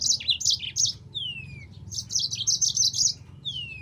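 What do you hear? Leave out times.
Yellow-fronted canary (Mozambique canary) singing: short bursts of fast, high trills broken by single whistled notes that slide downward, repeated with brief pauses between phrases.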